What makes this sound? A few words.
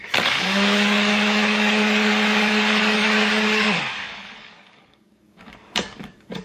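blender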